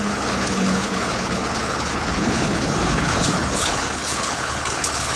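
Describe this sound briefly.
Engine of a tracked armoured vehicle running with a steady low hum.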